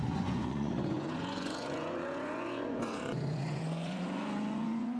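A fourth-generation Chevrolet Camaro's engine launching from the autocross start and accelerating hard. The revs climb steadily, drop at an upshift about three seconds in, then climb again.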